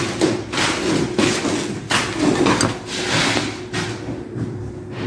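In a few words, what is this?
drawer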